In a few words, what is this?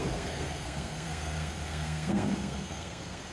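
construction work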